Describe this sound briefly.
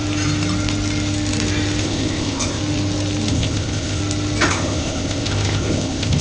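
Wagyu steaks and diced fat sizzling steadily on a hot teppanyaki griddle, with a steady low hum underneath. Scattered light clicks come through the sizzle.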